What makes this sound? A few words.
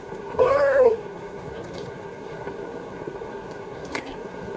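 cat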